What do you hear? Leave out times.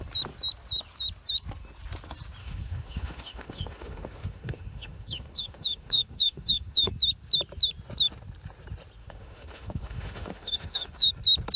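Pekin ducklings peeping.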